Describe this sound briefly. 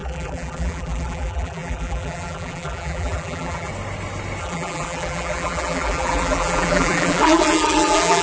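Semi-truck approaching and passing close by, its engine and tyre noise building.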